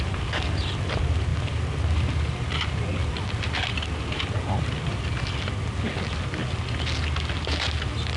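Surface noise of an early-1930s optical film soundtrack: a steady low hum with scattered clicks and crackles, and no clear event standing out.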